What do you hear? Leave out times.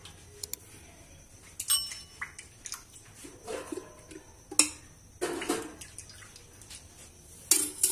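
Scattered clinks and knocks of utensils against a metal kadai holding hot oil.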